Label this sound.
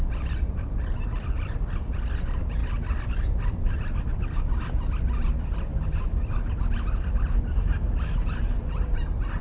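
bird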